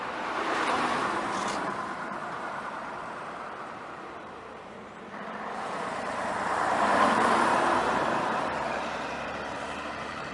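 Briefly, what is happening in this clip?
Vintage London Transport buses driving past on the road.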